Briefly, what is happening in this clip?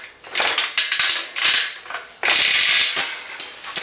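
Motorcycle roller drive chain rattling and clinking, links knocking against each other, as it is pulled off the front sprocket and out.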